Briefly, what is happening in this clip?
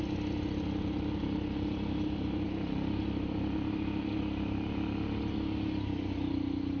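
ATV (quad bike) engine running steadily as it rides along a dirt trail, its pitch shifting up and down with the throttle.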